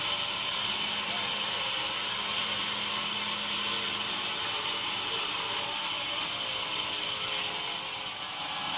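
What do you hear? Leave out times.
Large band sawmill cutting lengthwise through a mahogany log: a steady high whine from the blade in the wood.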